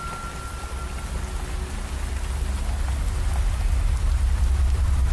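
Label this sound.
rain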